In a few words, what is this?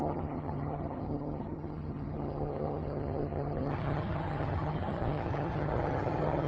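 helicopter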